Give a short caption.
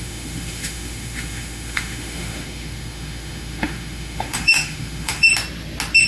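Buttons pressed over and over on a smart ceiling fan's remote control.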